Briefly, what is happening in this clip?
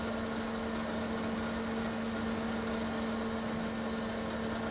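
A set of Honda S2000 fuel injectors on an injector test bench, pulsed rapidly at a simulated 8000 rpm with a 6 ms pulse to see whether they break down at high revs. It is a steady mechanical buzz with a steady tone.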